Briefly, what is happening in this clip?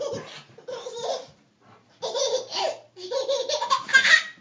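Toddler laughing hard in repeated short bursts of belly laughter.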